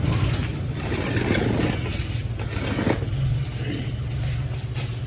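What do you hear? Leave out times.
Metal clinks and scrapes as a stripped-down Bajaj Pulsar NS200 engine is handled and turned on a wooden stand, over a steady low motor hum.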